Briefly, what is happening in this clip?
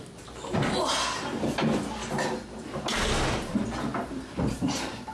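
A metal paint can being handled on a plastic tarp: a handful of irregular knocks and clunks with some rustling between them.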